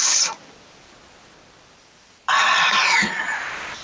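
The end of a spoken word fades out, then dead silence, then a breathy exhale of about a second comes in about two and a half seconds in, with a faint click in it.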